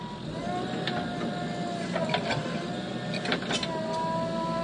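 JCB 3DX Plus backhoe loader working, giving a steady two-note whine that sets in about half a second in, with several sharp knocks through it.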